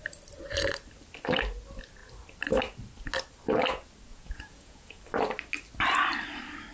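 Close-miked gulping as a dark drink is swallowed straight from a glass pitcher: a series of separate gulps, roughly one a second.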